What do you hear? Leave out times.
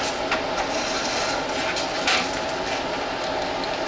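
Drain inspection camera's push cable being drawn back up a roof drain stack.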